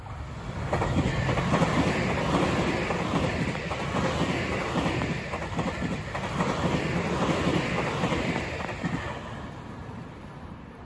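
Electric train passing on Tobu Railway track, its wheels clattering rhythmically over rail joints. The sound swells about a second in and fades away near the end.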